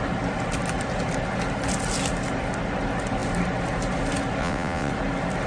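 Guinea pig gnawing and nibbling at a woven Oxbow Timothy hay tunnel: irregular small clicks and crackles, with a slightly louder scratchy rustle about two seconds in, over a steady low hum.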